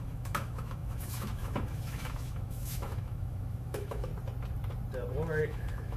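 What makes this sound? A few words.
vacuum attachments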